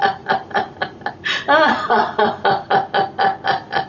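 A woman laughing aloud in a steady run of 'ha' pulses, about four a second. About one and a half seconds in she breaks off for a quick gasp of breath, then laughs on. This is deliberate laughter on the exhale in a laughter-yoga 'smile ups' exercise.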